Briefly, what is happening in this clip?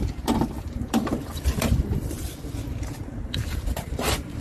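Scania R truck cab door being opened.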